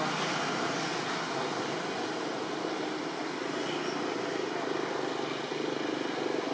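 Steady, even drone of distant engine noise over a constant background hiss.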